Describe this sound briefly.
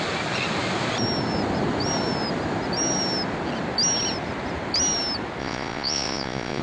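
Surf washing steadily onto a sandy beach, with birds calling over it.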